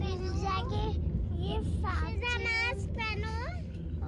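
A young girl singing in a high, childish voice, over the steady low rumble of the train she is riding.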